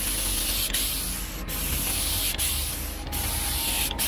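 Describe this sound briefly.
Compressed-air paint spray gun with a suction-feed cup hissing steadily as it sprays paint onto a fiberglass hull.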